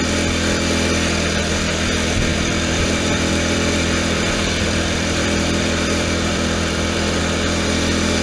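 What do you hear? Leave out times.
Lawn tractor engine running steadily under way, an even drone.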